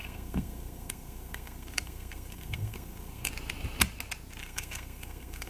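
Plastic pieces of a YJ Yulong 3x3 speedcube clicking and snapping against each other as it is put back together by hand: irregular sharp clicks, the loudest about three and a half seconds in.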